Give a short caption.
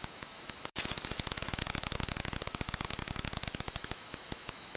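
Brown long-eared bat echolocation calls, heard as a fast train of sharp clicks that thins out to scattered single clicks.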